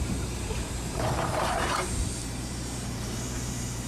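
Mostly quiet room tone, with a faint scrape lasting under a second about a second in.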